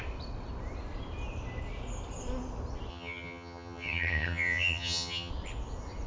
Приокский р-н, Нижний Новгород, Нижегородская обл., Россия - birds nn
Nizhegorodskaya oblast', Russia, 10 June 2016